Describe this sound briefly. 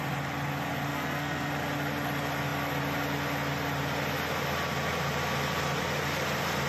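Shantui SD16 crawler bulldozer's diesel engine running steadily while the dozer works soil.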